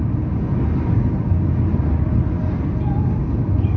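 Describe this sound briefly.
Steady road and engine noise inside a moving car's cabin: an even low rumble of tyres and engine at cruising speed.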